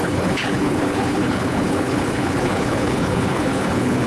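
Steady drone of a commercial kitchen's equipment, with a pan of cream-based leek sauce bubbling hard on a gas burner.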